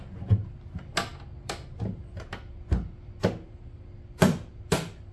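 Irregular sharp metallic clicks and knocks, about ten in all, from hands working the metal carry handles and lid of a Bambu Lab Smoke Purifier's all-metal housing. The loudest pair comes near the end.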